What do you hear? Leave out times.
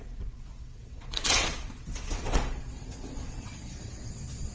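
A door's handle and latch clicking as the door is opened.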